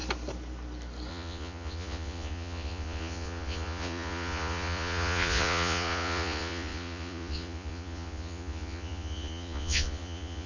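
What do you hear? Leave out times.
Close-miked mouth sounds of a person chewing a burger.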